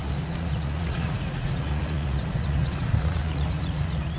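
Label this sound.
potato harvester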